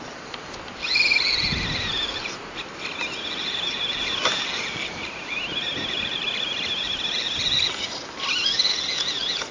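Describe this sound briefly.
Electric motor and gear drivetrain of an Axial radio-controlled truck whining, its pitch rising and falling as the throttle is worked, with several short breaks where it stops.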